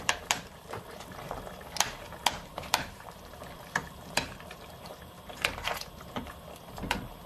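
Metal spoon stirring seasoning into a stainless steel stockpot of simmering beef short ribs, clinking irregularly against the pot about once or twice a second over a low bubbling simmer.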